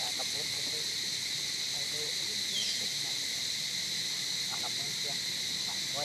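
Steady high-pitched drone of an insect chorus, with faint short calls scattered through it and a brief falling chirp about two and a half seconds in.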